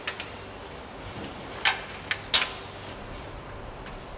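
Loose steel truck wheel bolts on a wire-mesh belt conveyor, clinking sharply against each other and the metal a handful of times, the loudest clink near the end, over a steady low machine noise.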